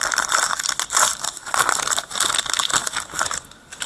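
Foil hockey card pack wrapper being crinkled and torn open by hand: a quick, irregular run of crackles that dies away just before the end.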